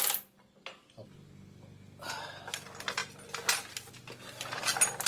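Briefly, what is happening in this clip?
Hand tools and bolts clinking against metal motorcycle parts: scattered clicks and taps, with several short loud spells of rapid ratcheting or rattling.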